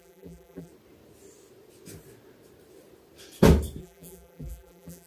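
Whiteboard marker writing on a whiteboard, faint scratching strokes, with one sharp knock about three and a half seconds in and a couple of small ticks after it.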